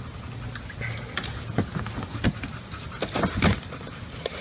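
Light taps and rustling as a spiral-bound handbook and other books and papers are handled in a box, with a few sharp clicks about two, two and a half, and three and a half seconds in.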